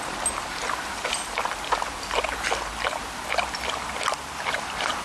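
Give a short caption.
Dogs wrestling in play on loose wood chips: an irregular run of short crunches and clicks from their paws scuffling.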